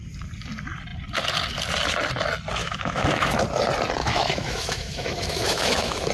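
Dry leaf litter crunching and rustling underfoot, starting with a sharp click about a second in and going on as dense, irregular crackling.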